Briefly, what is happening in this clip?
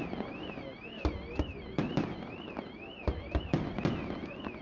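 Aerial firework shells bursting.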